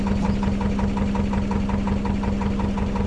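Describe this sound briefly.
Narrowboat's inboard diesel engine running steadily while cruising, a low even hum with a regular rapid beat.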